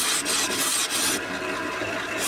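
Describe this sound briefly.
A hand-held turning tool cutting a spinning log of wet, freshly felled elm on a wood lathe: a continuous hissing scrape of steel peeling shavings. The hiss lets up briefly a few times.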